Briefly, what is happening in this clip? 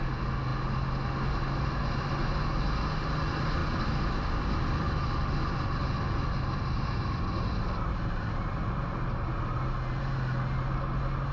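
Touring motorcycle's engine running at a steady cruise, with wind and road noise over the on-board microphone.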